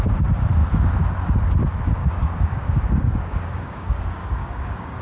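Wind buffeting a phone microphone as an uneven low rumble, with footsteps on pavement from someone walking; the rumble eases off in the second half.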